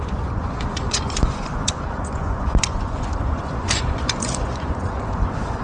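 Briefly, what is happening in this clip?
Metal clicks and clinks of a body-grip beaver trap and its cable being handled while it is set on its stand, with a few sharp clicks.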